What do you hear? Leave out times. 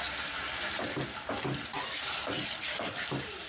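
Long metal spatula stirring bottle gourd greens and dried fish in a metal pan, scraping and clicking against the pan again and again, over a steady sizzle of the wet curry cooking.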